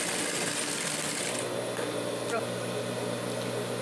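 Industrial straight-stitch sewing machine running a short seam through fabric, then stopping about one and a half seconds in. A steady low hum continues after the stitching stops.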